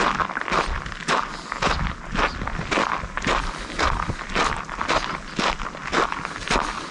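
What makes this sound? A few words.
footsteps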